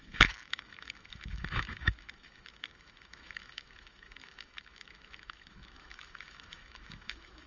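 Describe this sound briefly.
Skis sliding over snow, a steady hiss.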